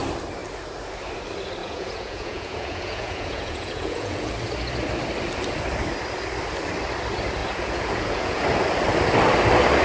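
Steady street ambience, a noise without clear tones that slowly grows louder and then cuts off abruptly near the end.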